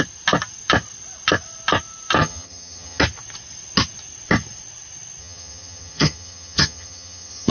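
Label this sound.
knocking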